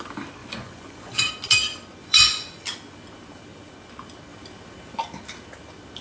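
A metal fork clinking against a ceramic plate three times in the first two and a half seconds, the last clink the loudest and ringing, with a fainter tap later on.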